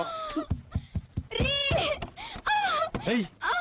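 Raised, distressed voices in dramatic dialogue, with a high-pitched cry about two seconds in.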